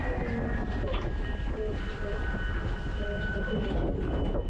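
F50 foiling catamaran running fast on its foils: a loud, steady rush of wind and water over the hull with a thin, steady high whine on top.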